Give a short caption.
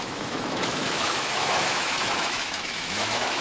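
A car driven hard through a sharp turn.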